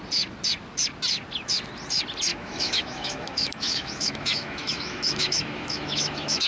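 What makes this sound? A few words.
sparrow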